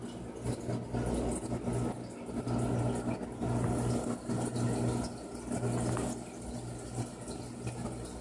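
Aquarium filter running: a constant splash of running water over a steady low electric hum from the pump.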